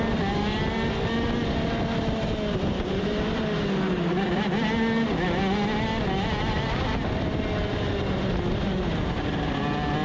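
Shifter kart engine running hard on track, its pitch rising and falling repeatedly over a steady rush of noise.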